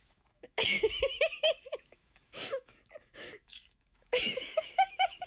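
Rapid, giggling laughter in two bouts: one about half a second in, the other from about four seconds in. Short single breaths or yelps come in between.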